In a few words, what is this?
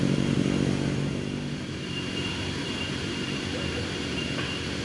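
vehicle engine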